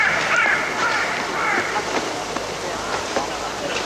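Crows cawing: a run of several harsh caws in the first two seconds, then fainter, scattered calls.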